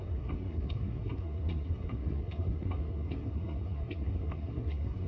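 Car turn-signal indicator ticking steadily, about two and a half ticks a second, over the low rumble of the cabin and traffic. It marks the driverless car signalling for a lane change.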